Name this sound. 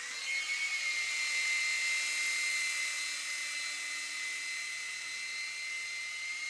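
RC helicopter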